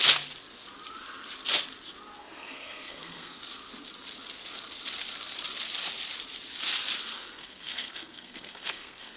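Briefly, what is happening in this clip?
Dry braided sorrel leaves rustling and crinkling as they are handled in a wooden crate.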